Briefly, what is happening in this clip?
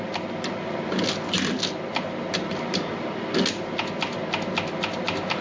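Milwaukee M18 mid impact wrench clicking irregularly as it is worked. Its brushless motor only tries to start and does not run, a fault the repairer puts down to probably damaged Hall sensors.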